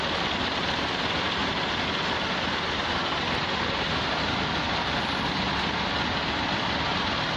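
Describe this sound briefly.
Forklift engine running steadily while carrying drums, a constant even noise with no distinct knocks or changes.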